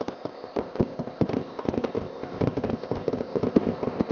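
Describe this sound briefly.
Fireworks.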